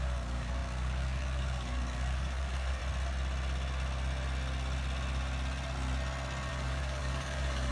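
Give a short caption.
Heavy diesel engines of earthmoving machinery running steadily in a deep, continuous rumble.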